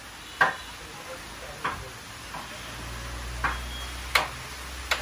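Carrom striker flicked across a bel-wood carrom board, clacking sharply against the wooden frame as it rebounds: five clacks. From about halfway, a low steady rumble runs underneath.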